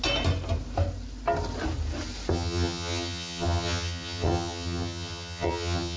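A spatula stirring thick okra-and-chicken curry in a metal pot, knocking and scraping against the pot at irregular intervals. Under it the oily masala sizzles steadily on very low heat.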